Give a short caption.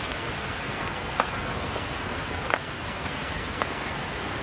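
Steady rushing of a river, with a few scattered sharp crackles and pops from a wood bonfire heard through it.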